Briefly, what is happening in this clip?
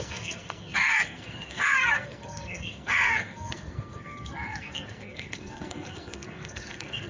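House crows cawing while they feed: short harsh caws from several birds.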